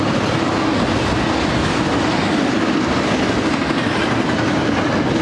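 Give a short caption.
BNSF double-stack intermodal train led by GE ES44C4 diesel locomotives approaching and passing: the locomotives' low engine rumble grows.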